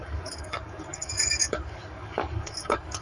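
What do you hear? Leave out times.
Close-up crunching as a piece of black slate stone coated in wet white chalk is bitten and chewed.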